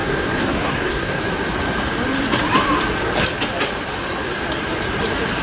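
Steady hiss from a miniature live-steam locomotive standing at rest, with light metallic clicks and clanks as it is worked on, most of them between two and a half and three and a half seconds in and one more just after five.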